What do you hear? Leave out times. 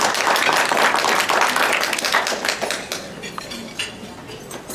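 Guests applauding.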